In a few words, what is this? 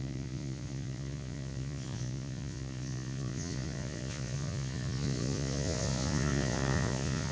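vehicle engine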